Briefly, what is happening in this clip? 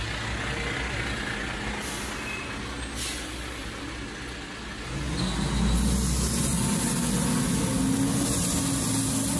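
Chicken drumsticks in barbecue sauce sizzling on the hot grates of a gas grill.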